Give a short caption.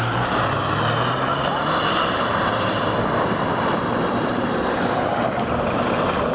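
Off-road 4x4's engine running hard as it drives through a muddy, water-filled puddle, with water and mud splashing.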